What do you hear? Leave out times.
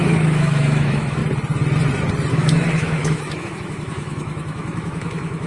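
Small motorcycle engine running close by with a fast, even pulse.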